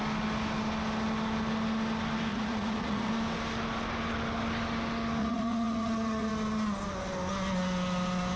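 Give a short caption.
Yamaha KT100 two-stroke kart engine with a can muffler, running at high revs in a race.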